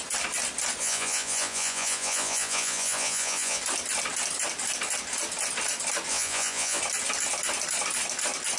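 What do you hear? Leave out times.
A running timepiece ticking rapidly and evenly, faint and unbroken.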